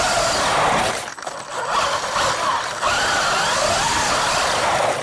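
WLToys 144001 RC buggy's electric motor and gear drive whining at speed, heard close up from on board, with tyre noise on pavement; the pitch rises and falls with the throttle. It eases off about half a second in, picks up again, and cuts off just before the end.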